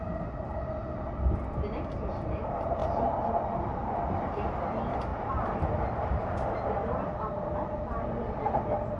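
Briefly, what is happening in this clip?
A JR East E233 series 0 electric train running, heard from on board: a continuous rumble of wheels on rail with a steady hum and scattered sharp clicks.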